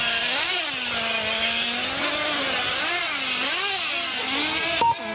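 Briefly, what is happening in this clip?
Several two-stroke nitro engines of RC off-road racing cars running at once, revving up and down around the track.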